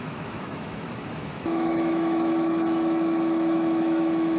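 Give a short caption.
Even rumbling train noise.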